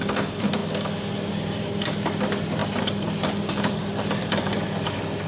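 Hand screwdriver turning a screw out of a Xerox copier's frame: scattered small clicks and ticks over a steady low hum.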